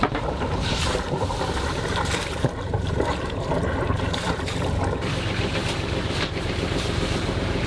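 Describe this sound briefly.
Strong wind blowing over the microphone and around a moored sailboat: a loud, steady rush with scattered knocks and clicks.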